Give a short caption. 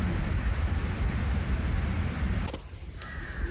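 Insects chirping.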